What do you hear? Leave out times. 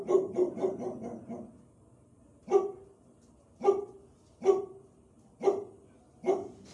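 Dogs barking in a shelter kennel block, bark after bark with short pauses, some in quick runs of several barks.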